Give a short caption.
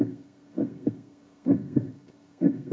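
A slow, regular double-thump pulse like a heartbeat, about seventy pairs a minute, each pair of beats carrying a low hum.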